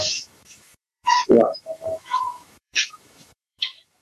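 A person's voice speaking short, halting words ("yeah", "so") with pauses between them, over video-call audio.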